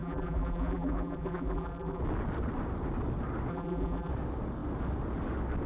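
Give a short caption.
Steady rumble of wind on the microphone with the engine and tyre noise of a moving motorcycle and the surrounding street traffic.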